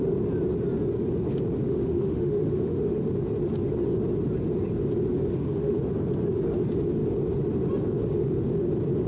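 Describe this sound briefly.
Steady low rumble of an Airbus A220's Pratt & Whitney geared turbofan engines and airflow, heard from inside the passenger cabin.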